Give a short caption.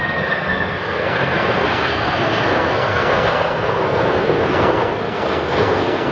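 Japan Airlines Boeing 767-300ER turbofan jet engines on final approach passing low overhead.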